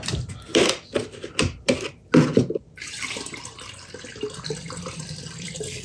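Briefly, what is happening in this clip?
Clunks and knocks of containers and tools set down on a workbench.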